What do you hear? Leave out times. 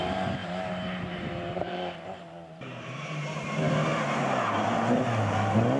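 Škoda Favorit rally car's four-cylinder engine revving hard as it drives past, its note climbing and dropping repeatedly through gear changes and corners. Several separate passes are cut together.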